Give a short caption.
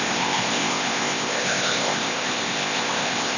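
Small stream rushing over a rocky step in a steady white-water cascade.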